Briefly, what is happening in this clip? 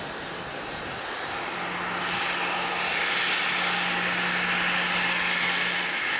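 Business jet's twin rear-mounted turbofan engines running at taxi power.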